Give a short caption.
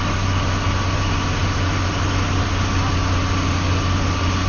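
Vehicle engine running steadily as a constant low hum, heard from inside the cab while driving slowly.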